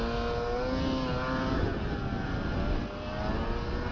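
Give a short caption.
Snowmobile engine running as the sled is ridden along a trail. Its pitch rises and falls again and again as the throttle is worked.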